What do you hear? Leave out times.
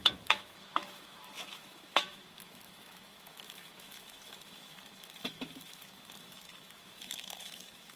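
Rice and meat sizzling in a hot pot while being stirred.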